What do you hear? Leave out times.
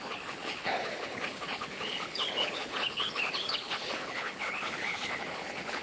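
Two Beauceron dogs panting as they wrestle and play-fight, with scuffling throughout.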